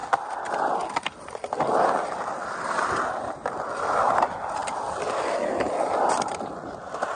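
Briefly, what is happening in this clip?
Skateboard wheels rolling over concrete, swelling and fading in waves as the board carves through the bowl, with a few sharp clacks along the way.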